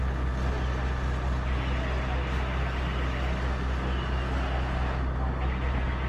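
Fire engine running its pump to feed the hoses: a steady low engine drone that does not change.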